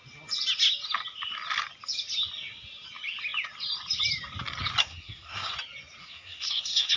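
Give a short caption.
Small birds chirping and twittering over and over, with scraping and clicking from a plastic toy backhoe loader being pushed by hand through sand.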